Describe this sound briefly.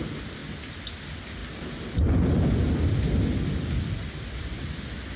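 Rain falls steadily throughout. Low thunder rumbles faintly at times.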